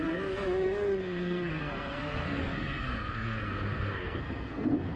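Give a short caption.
KTM two-stroke motocross bike engine running hard, its pitch rising and falling again and again as the throttle is opened and closed through the gears.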